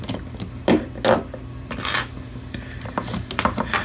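Hard plastic clicks and taps from a Transformers Power of the Primes Swoop action figure being handled, its parts shifted by hand. A few separate louder clicks about a second and two seconds in, then a run of small rapid clicks near the end.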